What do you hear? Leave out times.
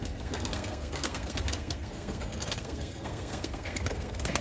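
Domestic pigeons cooing in and around their loft, with scattered sharp clicks throughout.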